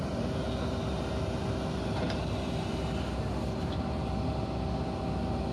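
JCB 3DX backhoe loader's diesel engine running steadily under load while the backhoe arm digs into soil, with a couple of steady tones over the engine hum.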